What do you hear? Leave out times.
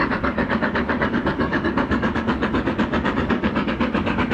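Steam locomotive working hard up a 1 in 49 gradient at the head of a train, its exhaust beats coming rapidly and evenly, with no let-up.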